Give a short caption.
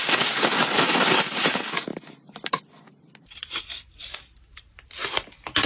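Paper packaging torn open by hand.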